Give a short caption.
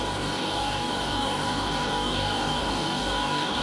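Stirling machine driven by its electric motor and running as a refrigerator: a steady mechanical hum with a constant whine, slowly growing a little louder.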